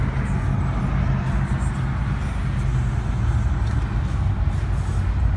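2013 BMW X3 28i's turbocharged 2.0-litre inline four-cylinder idling steadily in park, heard from inside the cabin as an even low hum with a faint hiss above it.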